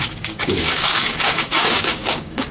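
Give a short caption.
Foil wrappers of Bowman Draft jumbo card packs being torn open and crinkled, among scattered knocks and taps from the packs, cards and box being handled.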